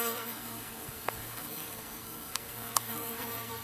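Biting flies buzzing close to the microphone. The hum is loudest right at the start and swells again after about three seconds. There are a couple of faint clicks and a sharp tick about three seconds in.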